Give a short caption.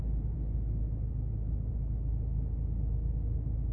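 A truck's engine and tyre noise heard from inside the cab while driving.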